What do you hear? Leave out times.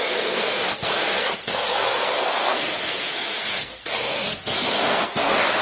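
Air-powered glue spray gun spraying upholstery adhesive onto foam: a loud hiss cut by short pauses each time the trigger is let go.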